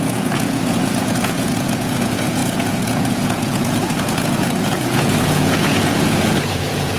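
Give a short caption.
Two Rolls-Royce Merlin V12 aero engines running steadily on ground-run stands, their propellers turning.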